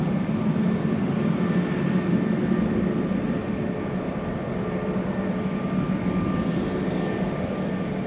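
Airbus A320neo's jet engines running, a steady rumble with several steady whining tones, fading slightly near the end.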